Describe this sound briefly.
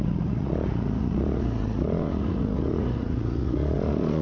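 Yamaha YZ450F four-stroke single-cylinder motocross engine heard close up from on the bike, revving hard with its pitch repeatedly rising and falling as the throttle opens and closes and the gears change around the track.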